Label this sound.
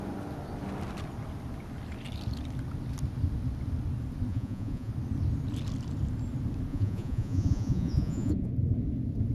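underwater water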